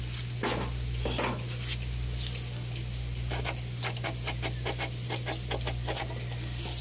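Clicks and scraping from a hand working the plastic latch of a vehicle's front air-grille lock, over a steady low hum. Near the end comes a brief spray hiss, WD-40 going onto the lock to loosen rust.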